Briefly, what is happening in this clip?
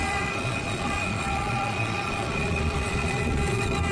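Water-cooled spindle of a CNC router running with a steady whine of several held tones while its bit cuts a slot in a wooden board.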